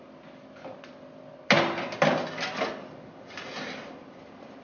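Kitchen handling noises at a countertop oven: a sharp knock about one and a half seconds in, a second knock just after, and a short run of clattering and rustling, then a softer rustle about a second later, over a faint steady hum.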